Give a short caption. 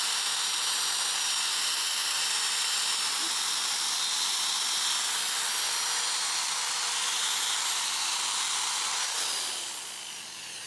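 Electric drill spinning a sanding disc against the rusty steel of an axe head: a steady motor whine under the rasp of abrasive on metal.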